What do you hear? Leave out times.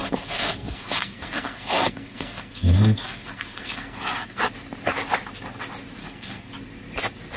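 Fingers rubbing, pressing and shifting the cut foam insert of a zippered hard-shell GoPro case (Smatree SmaCase G160), making scattered scratchy rustles and soft taps.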